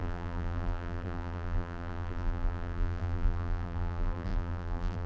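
Wind buffeting a handheld camera's microphone as a low, uneven rumble, over a steady outdoor hiss.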